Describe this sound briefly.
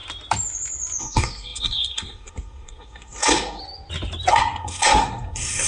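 Trials bike hopping and landing on wooden beams and logs: sharp knocks of the tyres and rims striking timber, with mechanical clicking from the bike's ratchet freewheel.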